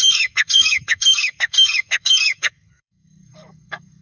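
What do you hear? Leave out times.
Grey francolin calling.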